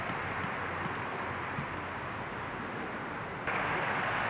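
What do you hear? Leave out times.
Steady outdoor background noise, an even rushing hiss with no distinct events.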